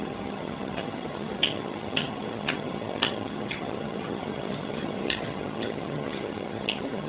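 Chewing of grilled mutton sekuwa: a string of sharp, wet mouth clicks and smacks, about six of them at uneven intervals, over a steady low hum.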